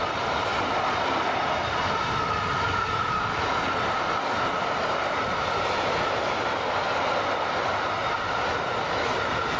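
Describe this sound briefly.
Long freight train of covered hopper wagons rolling past.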